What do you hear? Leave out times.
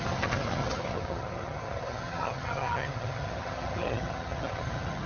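Engine of a modified Jeep Cherokee rock crawler running under load as it climbs over boulders.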